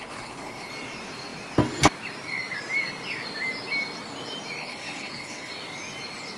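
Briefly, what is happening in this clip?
Outdoor ambience recording of small birds chirping in scattered short calls over a steady background hiss.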